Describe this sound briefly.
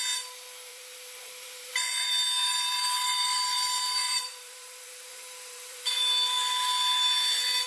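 CNC router spindle whining at a steady high pitch while its bit routes a groove into a wooden board.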